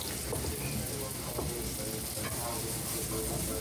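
Banana pancake sizzling faintly in a frying pan on the stove, with a light tap about half a second in.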